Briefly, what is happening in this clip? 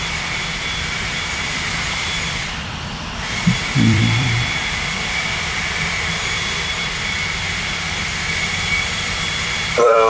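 Steady background hiss with a faint, even high tone and no speech.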